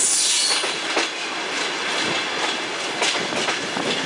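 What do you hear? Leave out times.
Suburban passenger train's wheels running over the rails, heard from aboard, with a clickety-clack rattle and a few brief high wheel squeals.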